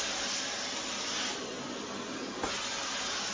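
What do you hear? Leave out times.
Sauber canister vacuum cleaner running with a steady airflow hiss as its hose nozzle is drawn over a fabric curtain.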